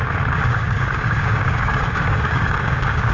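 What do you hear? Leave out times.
Freefall wind rushing past a jumper-worn camera: a loud, steady rush of air buffeting the microphone throughout.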